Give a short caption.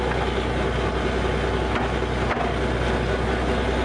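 Truck-mounted borewell drilling rig running, a loud, steady engine drone layered with many held pitched lines.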